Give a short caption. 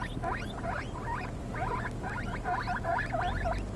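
Young guinea pigs squeaking.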